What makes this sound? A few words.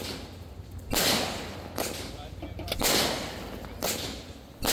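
fireworks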